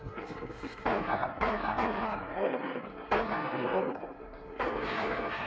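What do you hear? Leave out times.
Gunfight from a Western film soundtrack.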